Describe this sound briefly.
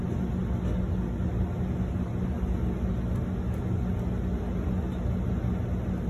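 Steady low hum and rush of commercial kitchen equipment running beside a hot flat-top griddle.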